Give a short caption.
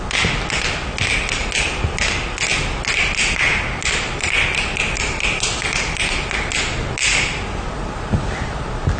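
Fingers snapping repeatedly.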